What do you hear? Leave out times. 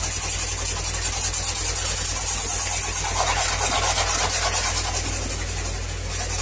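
2B graphite pencil scratching on sketchbook paper in quick back-and-forth strokes, laying down an even layer of shading.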